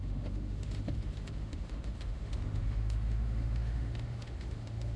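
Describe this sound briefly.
Car engine and road rumble heard from inside the cabin while driving in slow traffic on wet roads.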